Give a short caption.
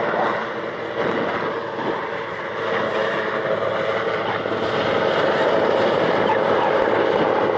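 Large military transport helicopter flying a low pass.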